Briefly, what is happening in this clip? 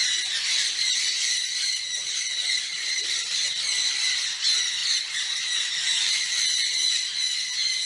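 A flock of sun and jenday conures screeching constantly, many shrill calls overlapping without a break.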